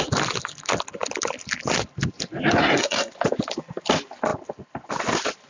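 Panini Preferred trading-card box being handled and opened: a quick, irregular run of crinkling, clicking and scraping of cardboard and packaging.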